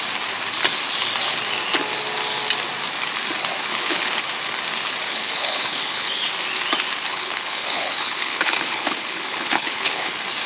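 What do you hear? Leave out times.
Beef sizzling on a grill: a steady hiss broken by irregular sharp pops and crackles.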